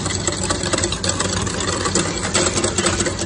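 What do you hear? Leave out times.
Wire whisk beating kefir in a glass bowl.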